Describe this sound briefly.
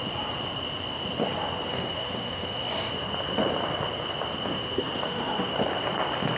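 Night-time insect chorus, a steady high-pitched drone at several pitches, with a few faint scattered pops and thumps.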